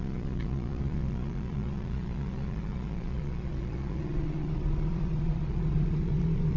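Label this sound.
engine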